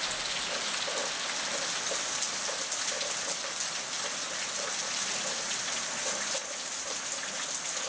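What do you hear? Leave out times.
Steady rain falling on pavement and a wet tiled surface: a dense, even hiss with the patter and splash of drops.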